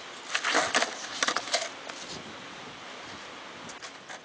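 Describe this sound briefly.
Skateboard on concrete: wheels rolling and the deck and trucks knocking and clattering down as flatground hospital-flip attempts are popped and landed.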